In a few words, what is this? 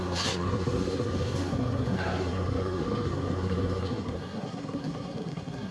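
outboard motor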